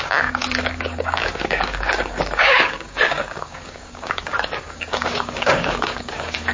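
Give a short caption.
A spoon stirring rehydrating freeze-dried meal inside its stand-up pouch: irregular crinkling of the pouch and scraping and mashing of the wet food, with a few louder crinkles.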